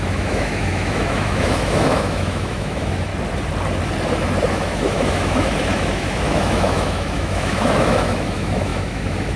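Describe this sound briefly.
Small waves washing onto a sandy beach.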